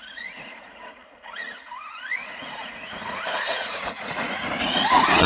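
Arrma Kraton 4S RC monster truck's brushless electric motor whining, rising in pitch with each burst of throttle. It is faint at first and grows much louder as the truck drives up close, with tyre noise on the dirt near the end.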